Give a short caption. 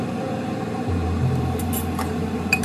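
Steel spatula clinking and scraping against a kadhai as whole spices are tipped from a bowl into hot oil and stirred.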